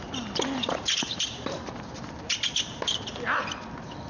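A tennis serve struck with a racket, followed by a quick exchange of sharp racket hits and ball bounces on a hard court, with brief shouts from the players.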